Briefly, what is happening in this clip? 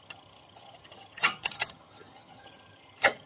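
Electromechanical pinball score motor turned slowly by hand, its cam-driven leaf switches snapping over in a few sharp, irregular clicks as the contacts transfer at the home position.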